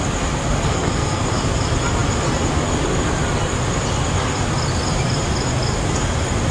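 Crickets trilling steadily at a high pitch, with a second insect's short run of pulsed chirps heard twice, about a second in and again about four seconds in, over a low background rumble.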